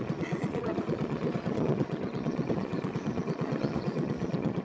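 Small river boat's engine running steadily under way, a fast, even chugging.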